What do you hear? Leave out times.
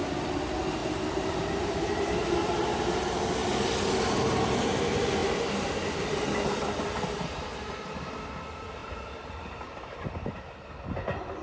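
A JR East 205 series electric commuter train departing and accelerating past: the traction motors give a whine that rises steadily in pitch, joined by the rumble and clatter of the wheels on the rails. It grows louder as the cars pass close by.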